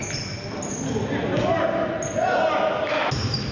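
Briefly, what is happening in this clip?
Live sound of an indoor basketball game in a reverberant gym: the ball bouncing on the hardwood court amid players' indistinct calls and shouts.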